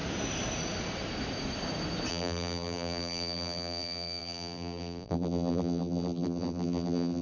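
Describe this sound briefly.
Passenger train coaches rolling past at a station platform, the rumble echoing in the underground hall.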